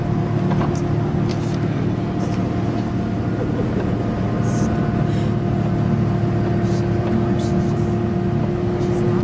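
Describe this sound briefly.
Motor vehicle driving at a steady speed.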